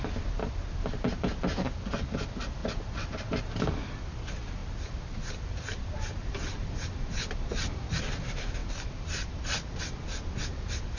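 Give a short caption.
Paintbrush dry-brushing across carved brick texture.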